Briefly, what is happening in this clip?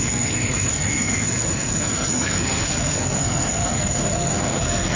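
Steady high-pitched insect drone, with a few faint calls and scattered soft knocks.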